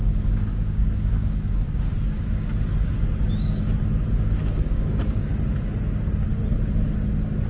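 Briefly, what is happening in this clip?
An engine running steadily with a low, even hum, with a few faint high chirps over it.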